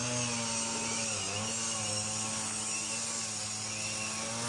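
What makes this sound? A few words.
chainsaw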